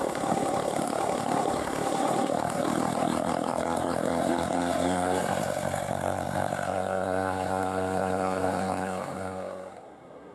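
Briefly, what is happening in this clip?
Cessna 150J's four-cylinder Continental O-200 engine idling, propeller turning.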